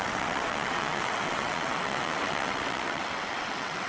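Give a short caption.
Ocean surf breaking on a beach.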